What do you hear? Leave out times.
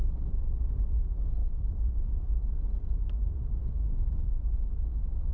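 Jeep driving slowly on a dirt road, heard from inside the cab: a steady low rumble of engine and tyres, with a few scattered small clicks.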